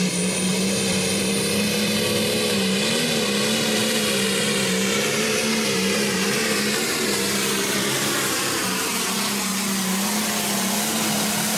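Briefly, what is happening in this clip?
Light-limited pro stock pulling tractor's turbocharged diesel engine running flat out under load as it drags the sled down the track. Its pitch holds high and wavers up and down.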